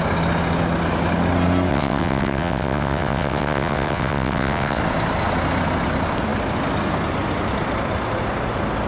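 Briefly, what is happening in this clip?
Diesel engines of heavy lorries pulling away and passing close by.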